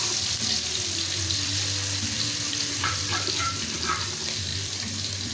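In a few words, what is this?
frying food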